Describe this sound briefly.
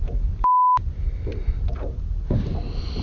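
Low wind rumble on the microphone in a small boat, with a few soft knocks.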